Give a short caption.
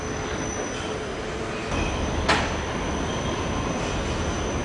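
Car assembly line machinery running.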